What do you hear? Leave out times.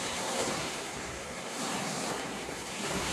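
Small sea waves washing up onto a sandy beach, the surf swelling and easing, with wind buffeting the microphone.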